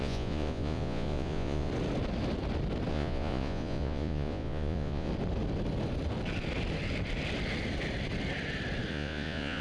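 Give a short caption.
Mini bike's small engine pulling away and running at riding speed, with heavy wind noise rushing over the helmet-mounted microphone.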